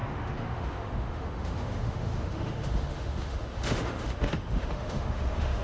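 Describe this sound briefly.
Road traffic heard from a moving bicycle, with wind rumbling on the microphone.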